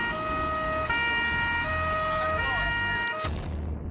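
Two-tone police siren alternating between a high and a low note about every three-quarters of a second, over a low rumble. It cuts off suddenly about three and a half seconds in.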